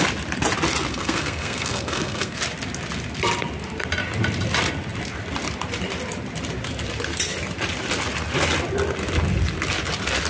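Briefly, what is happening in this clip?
Hands unwrapping food from thin plastic carry bags and an aluminium foil parcel: irregular crinkling and rustling.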